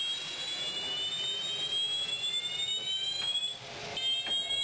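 Automatic dry-chemical fire extinguisher discharging into a burning test box: a loud hiss that starts abruptly, with high whistling tones that rise steadily, break off about four seconds in and start rising again.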